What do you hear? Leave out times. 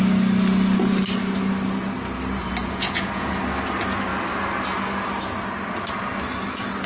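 Oil heating in a non-stick kadai on a gas stove.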